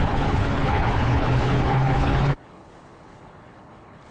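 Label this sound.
rumble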